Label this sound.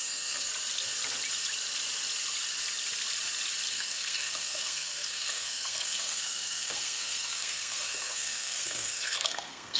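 water tap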